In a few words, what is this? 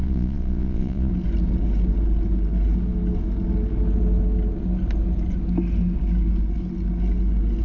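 motor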